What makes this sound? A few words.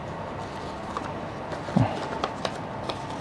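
paper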